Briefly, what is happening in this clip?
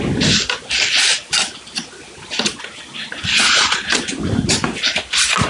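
Flat OSB jig parts handled on a wooden workbench: pieces sliding and scraping against each other.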